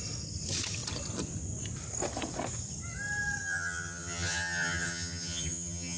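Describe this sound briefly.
Hands packing masala-coated seafood into a whole marinated lamb carcass.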